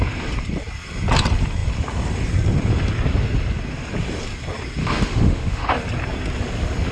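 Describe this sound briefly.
Mountain bike ridden fast downhill on a dirt and gravel trail, heard through an action camera's microphone: a steady rush of wind on the mic and rumble of tyres and bike over the ground.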